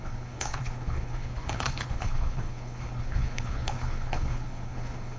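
Irregular, sparse clicks of computer keys being pressed while working in modelling software, over a steady low hum.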